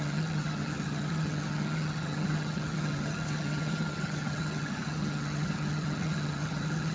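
A steady low hum with a faint thin whine and hiss over it, unchanging throughout: background room or recording hum.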